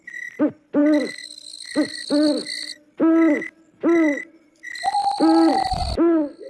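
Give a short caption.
A night bird hooting over and over in short calls.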